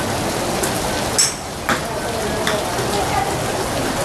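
A driver's clubhead striking a teed golf ball once, a sharp crack about a second in, followed by a couple of fainter clicks, over a steady hiss of background noise.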